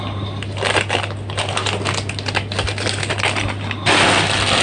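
Plastic packaging crinkling as items are handled: light, scattered rustles at first, then loud continuous crinkling from about four seconds in.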